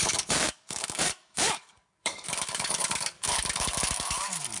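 Impact wrench with a 17 mm socket hammering loose brake caliper bracket bolts. It comes in three short bursts, then two longer runs, and winds down in pitch at the end.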